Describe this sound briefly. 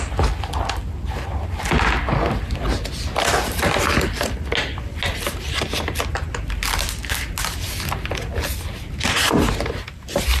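Pages of a handmade paper journal being turned and handled.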